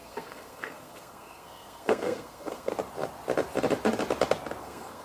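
Mazda MX-5 fitted with a Cube short shifter, the gear lever being snapped through the gears: a quick run of sharp clicks and clunks starting about one and a half seconds in and lasting nearly three seconds.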